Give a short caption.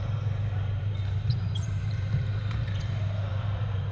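Badminton rally: sharp racket strikes on the shuttlecock.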